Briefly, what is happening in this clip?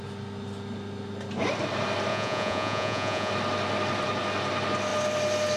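Metal lathe cutting aluminium. The spindle runs with a steady hum.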